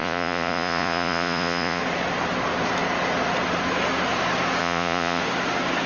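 Bobcat S770 skid-steer loader's diesel engine running steadily at constant speed.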